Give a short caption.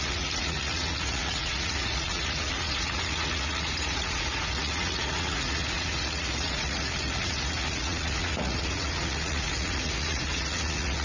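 Tofu cubes sizzling in hot oil in a nonstick frying pan: a steady hiss with a few sharp pops.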